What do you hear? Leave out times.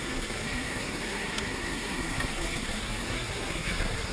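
Steady rush of flowing river water, with a low wind rumble on the microphone.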